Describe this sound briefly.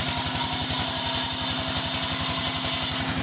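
Engine-driven bench saw at a sawmill running steadily, a continuous motor drone with fast, even low pulses.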